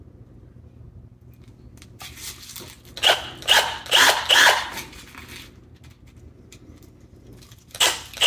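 20V cordless drill with a 5/32-inch bit boring a hole into a PVC end cap, run in short bursts to start the hole. The bursts come about two seconds in, pause, and start again near the end.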